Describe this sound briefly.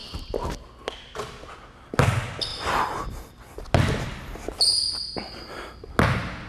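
A basketball bouncing on an indoor court floor several times, with short high squeaks of sneakers on the court in between.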